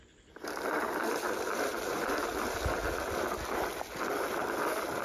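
Handheld crank broadcast spreader being cranked, its spinner flinging grass seed onto dry straw mulch: a steady rattling hiss of fine rapid ticks that starts abruptly under half a second in, after near silence.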